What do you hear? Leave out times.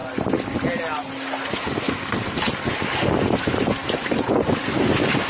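Water splashing irregularly as a tiger shark thrashes at the surface alongside a boat.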